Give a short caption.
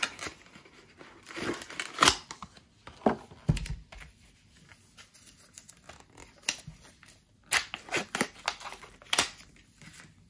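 Cardboard camembert box being opened and the paper-wrapped cheese handled: a run of short tearing and crinkling sounds of cardboard and paper.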